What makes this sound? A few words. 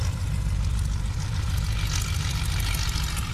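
aircraft engine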